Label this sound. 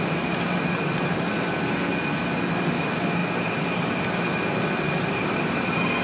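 machinery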